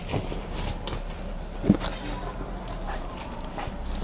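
Soft rustling and scattered light knocks of a hand rummaging in a leather bomber jacket's pocket, with one louder thump about two seconds in.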